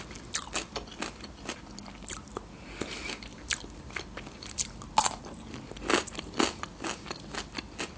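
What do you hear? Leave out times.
Close-miked chewing and biting: dolma (stuffed grape leaves) with kefir being eaten, with many short wet smacks and clicks through the whole stretch.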